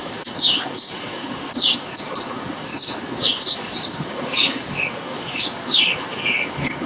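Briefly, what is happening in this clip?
Copper magnet wire scraping and rustling as it is worked by hand into the slots of an electric motor stator: many short, scratchy, high sounds in an irregular run.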